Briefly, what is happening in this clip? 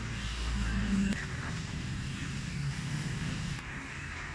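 Steady low rumble of a motor vehicle engine running.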